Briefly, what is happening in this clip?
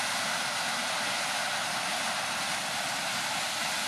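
Claas Lexion 8700 combine harvester running steadily while cutting grain maize and unloading through its spout, with a tractor engine alongside: a steady machinery drone with a high whine.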